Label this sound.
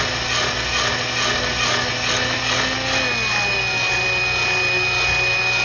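cordless drill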